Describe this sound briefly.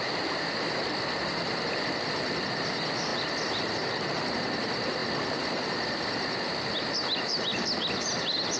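Insects trilling in a steady, high, unbroken drone.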